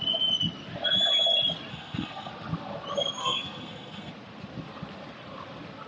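Football stadium ambience during play: crowd noise and shouts, with three short high-pitched whistles in the first half and scattered dull thuds.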